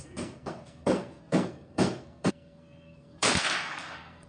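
Gunshots from neighbouring shooters popping a few times a second, each with a short echo. About three and a half seconds in comes one much louder .22 rimfire shot from the Ruger 10/22 carbine, ringing on under the covered range's roof.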